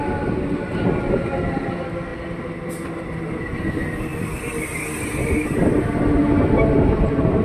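Eastern Railway EMU local train's coaches running past at close range: wheels rumbling on the rails under a steady hum of several tones, growing louder about five and a half seconds in.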